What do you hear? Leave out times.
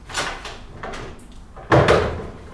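Rummaging through a cupboard: a few knocks and clatters of cupboard doors and the things inside.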